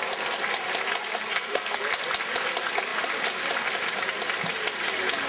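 Spectators applauding, a dense, even clatter of many hands clapping, greeting a point just awarded.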